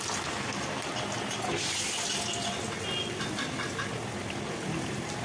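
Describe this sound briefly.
Medu vadas deep-frying in hot oil, a faint, steady sizzle and crackle.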